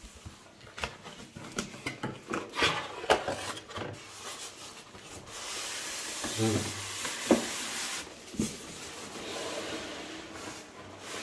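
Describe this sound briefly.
Paperboard packaging handled with gloved hands: cardboard flaps rubbing, scraping and tapping, with many short sharp clicks scattered through.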